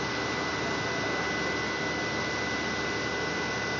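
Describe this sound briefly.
Steady hiss with a faint high whine from a CNG dispenser while compressed natural gas flows into a vehicle.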